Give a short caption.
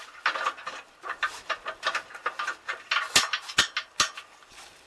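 Steel parts of a tractor cultivator clanking and clinking as they are handled and fitted during a repair.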